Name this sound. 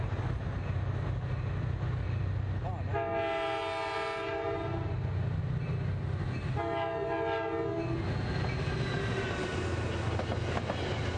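train horn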